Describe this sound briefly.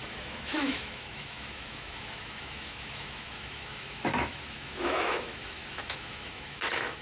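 Workbench handling sounds.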